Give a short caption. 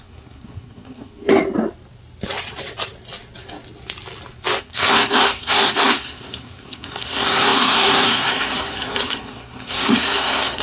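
A large dish-soap-soaked sponge squeezed by gloved hands over a basin of suds.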